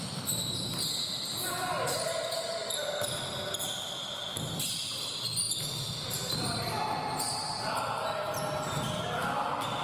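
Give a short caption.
Basketball game in a large gym: the ball bouncing on the wooden court, with players' voices calling out, echoing in the hall.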